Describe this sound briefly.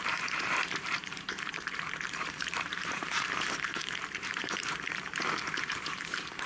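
Jack Russell Terrier puppies, about a month old, eating cottage cheese from plastic bowls: a constant, faint, irregular run of small wet smacks and chewing clicks.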